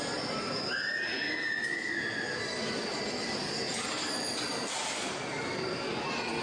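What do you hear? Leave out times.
Steady mechanical whine and hum from the humanoid heavy-machinery robot's drive as it moves its arms.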